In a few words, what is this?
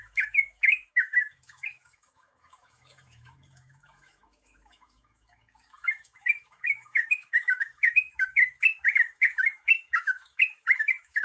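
bulbul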